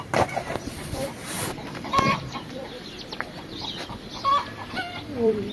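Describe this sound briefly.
Chickens clucking, in short scattered calls.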